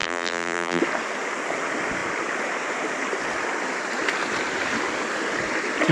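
Shallow stream flowing over stones, a steady rushing, with a few faint clicks and a couple of soft knocks near the end.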